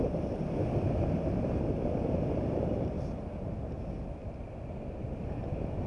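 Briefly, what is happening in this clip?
Wind rushing over the microphone of a camera carried in flight on a tandem paraglider: a loud, steady low roar of buffeting airflow.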